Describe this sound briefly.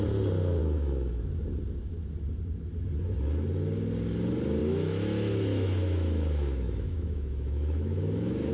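2000 Dodge Ram pickup's engine heard at its Magnaflow tailpipe, revved up and let fall back to idle.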